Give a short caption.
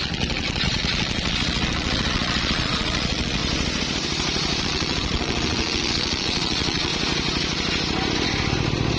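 Portable circular-saw sawmill: a single-cylinder diesel engine runs steadily, and its large circular blade spins and rips lengthwise through a teak log.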